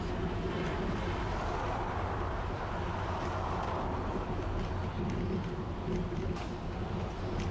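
Steady low rumble of a bicycle riding along a paved city avenue, under street traffic noise, with a car passing close by about three seconds in.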